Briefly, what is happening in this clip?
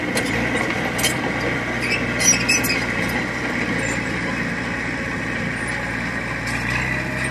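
Komatsu bulldozer's diesel engine running steadily, with a steady high whine over it and scattered knocks from the machine working.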